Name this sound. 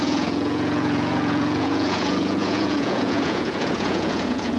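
truck engine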